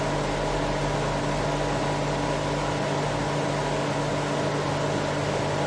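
Charnwood W821 midi woodturning lathe running at a steady speed: an even electric motor hum with a few held tones over a whirring hiss.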